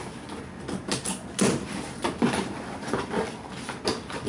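Scissors and hands working at the tape and flaps of a cardboard shipping box to open it: irregular sharp clicks and scrapes, the loudest about one and a half seconds in and just before the end.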